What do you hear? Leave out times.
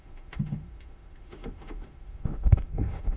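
Scattered clicks and knocks of an ignition key being handled and a person moving about in a car.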